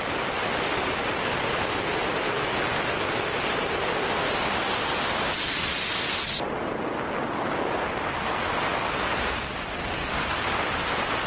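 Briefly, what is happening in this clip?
Wind rushing over the action camera's microphone during a tandem parachute descent under canopy: a loud, steady roar of wind noise.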